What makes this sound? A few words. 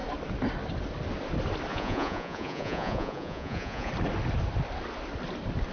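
kayak paddle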